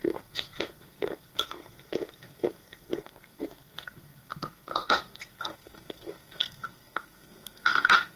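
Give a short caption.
Close-up biting and chewing of a hard, dry grey chunk of slate-like clay: sharp, crisp crunches at irregular intervals, in clusters with short quiet gaps between.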